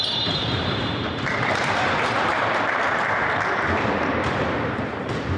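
Sounds of an indoor basketball game: the ball and players' feet thud and tap on the court over a dense wash of hall noise. A thin high steady tone sounds for about the first second and a half.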